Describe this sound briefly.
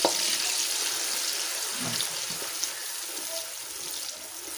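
Wet blended tomato masala paste sizzling in hot oil in a pan as it is poured in and stirred with a wooden spatula: a steady hiss that slowly fades.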